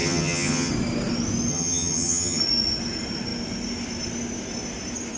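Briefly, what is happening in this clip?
London Underground Northern Line 1995-stock train running along the platform.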